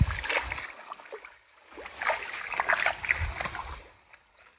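Wet mud and water squelching and sloshing as a person wades through a rice seedbed and drags a soaked cloth sack over the mud. The sound comes in two bouts of a second or so each, with a short pause between and a quieter stretch near the end.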